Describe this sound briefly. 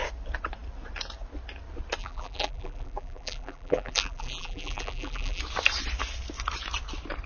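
Close-miked biting and chewing of a flaky pastry, with many short, crisp crunches and wet mouth sounds.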